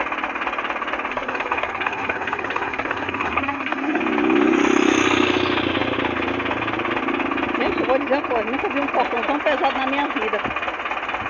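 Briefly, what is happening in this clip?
Small farm tractor's engine running with a steady knocking clatter.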